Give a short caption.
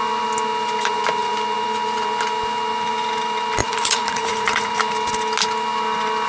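Scattered light clicks and knocks of painted cast-iron Craftsman 3 1/2" bench vise parts being handled and fitted together, some in quick clusters, over a steady background hum.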